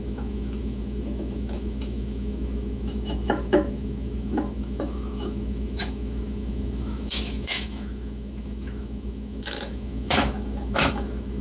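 Metal engine parts and hand tools clinking and tapping during clutch disassembly: a few light taps, then two sharp clinks about seven seconds in and two more about three seconds later, over a faint steady hum.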